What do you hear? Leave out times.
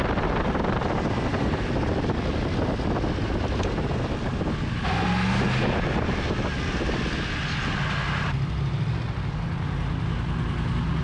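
Yamaha MT-10's crossplane inline-four engine running at low speed, with wind noise on the microphone.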